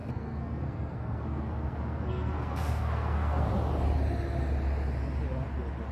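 Motorway traffic going by: tyre and engine noise from passing cars and trucks, swelling about four seconds in as a vehicle passes close. A brief sharp hiss about three seconds in.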